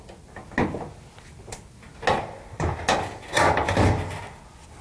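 Several knocks and clunks of a clothes dryer's sheet-metal front bulkhead being lifted and hung onto its mounting screws, the loudest a little past three and a half seconds in.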